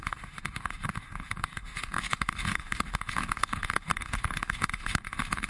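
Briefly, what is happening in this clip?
Continuous rubbing and scuffing noise from a GoPro strapped to a running dog's chest, as the fleece harness and the dog's flapping ears brush against the camera housing.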